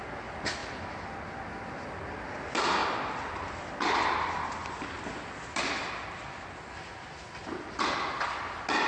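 Tennis ball struck back and forth with rackets in a doubles rally: about five sharp hits a second or two apart, the loudest about two seconds in, each ringing on in the echo of the large indoor hall.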